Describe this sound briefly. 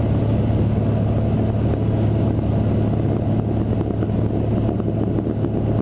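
Cessna 172's six-cylinder Continental O-300 engine and propeller running at takeoff power through the takeoff roll and climb-out, heard from inside the cockpit as a loud, steady drone.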